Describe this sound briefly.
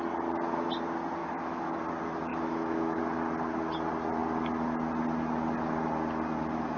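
Steady hum of a running engine, with held low pitches that slowly drift, and a few brief, faint high chirps.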